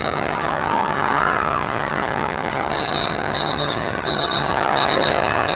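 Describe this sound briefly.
Steady crowd din of many voices talking at once in a large arena hall during wrestling matches.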